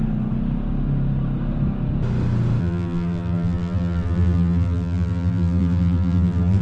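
Kawasaki KRX 1000 side-by-side's parallel-twin engine running steadily while the vehicle crawls along a rough trail, heard from the cab; the sound shifts about two seconds in.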